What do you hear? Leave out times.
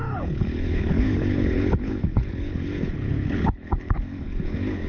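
Sport ATV engine revving up and down as the quad is ridden hard over a rough trail, with the chassis clattering over bumps.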